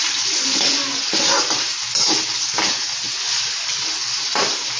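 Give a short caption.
Diced potatoes and pork frying in hot oil in a pan, sizzling steadily.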